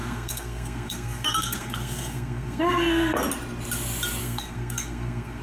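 A metal utensil clinking and scraping against a ceramic bowl as the last of the noodles are scooped out, in scattered sharp clicks. A little past halfway comes a brief pained vocal cry, ending in a louder clink.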